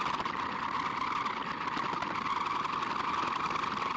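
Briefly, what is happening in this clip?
Radio-controlled car's motor running steadily as the car drives on asphalt, heard from a camera mounted on the car: a loud, steady whine over rough road noise from the small tyres.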